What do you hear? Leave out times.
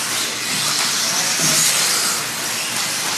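Electric 1/10-scale RC buggies with 17.5-turn brushless motors racing on a dirt track: a steady hiss of motors and tyres, with high-pitched whines swelling and fading as cars pass.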